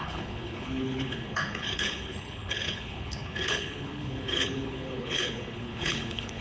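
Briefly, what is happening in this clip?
Large tailor's shears cutting through thick white fabric.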